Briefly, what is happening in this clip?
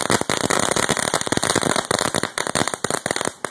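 Ground firework burning and throwing sparks, with dense rapid crackling.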